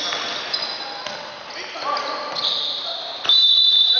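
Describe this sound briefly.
Basketball game on a hardwood gym floor: sneakers squeaking in short high chirps as players cut and jump, with a ball bouncing, in a large echoing hall.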